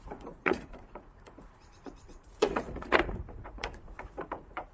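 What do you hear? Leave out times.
A wooden pallet gate being unfastened and pushed open.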